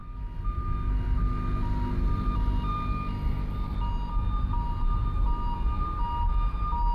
Keelung, Taiwan - Emergency ambulance
Emergency ambulance, Sony PCM D50 + Soundman OKM II
基隆市 (Keelung City), 中華民國